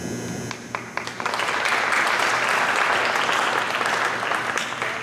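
Audience applauding: a few scattered claps, filling out into steady applause about a second in, then tapering off near the end.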